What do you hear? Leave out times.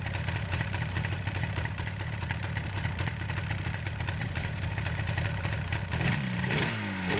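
A 1977 Yamaha RD400's two-stroke parallel-twin engine idling steadily, freshly fitted with new ignition coils.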